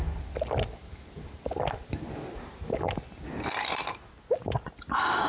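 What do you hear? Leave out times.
Mouth sounds of a person drinking through a straw.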